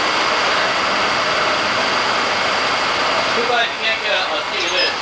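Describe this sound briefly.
Steady rushing road and wind noise of a slow-moving vehicle.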